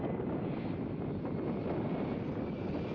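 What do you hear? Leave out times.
Turbofan engines of an Embraer E-Jet airliner landing and passing low overhead: a steady jet rumble.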